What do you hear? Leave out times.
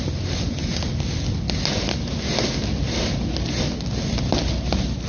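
Burning dry leaves and brush crackling, with scattered sharp pops.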